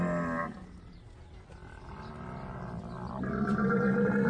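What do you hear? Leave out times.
Camel calling: two long, loud, deep groaning calls.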